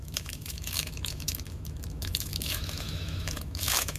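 Foil wrapper of a baseball card pack being torn open and crinkled by hand, a dense run of crackles that is loudest near the end.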